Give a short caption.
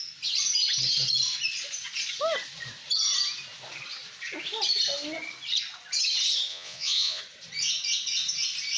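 A flock of lovebirds chattering with rapid, high-pitched chirps and squeaks, almost without pause.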